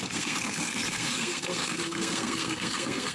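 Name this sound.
ice shaver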